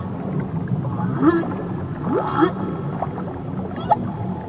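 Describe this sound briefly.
Whale calls heard underwater.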